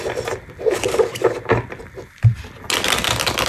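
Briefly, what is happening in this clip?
A deck of cards being shuffled by hand: several bursts of rapid flicking and riffling.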